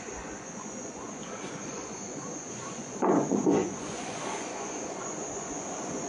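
Crickets chirping faintly: a short, very high chirp about once a second over a steady high trill. About three seconds in, paper rustles briefly as a page is turned.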